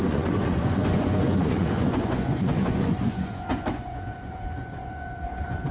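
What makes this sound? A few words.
train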